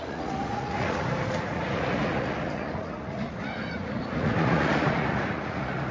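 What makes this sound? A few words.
roller coaster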